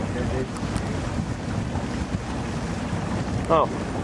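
Steady wind buffeting the microphone, with water noise from a boat out on open water.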